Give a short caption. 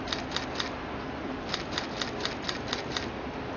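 Camera shutters clicking, singly and in quick bursts of several frames, over a steady background noise with a faint low hum.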